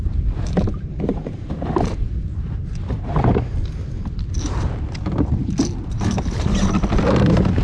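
Scattered light clicks and knocks of fishing tackle being handled aboard a kayak, over a low rumble of wind and water that grows louder near the end.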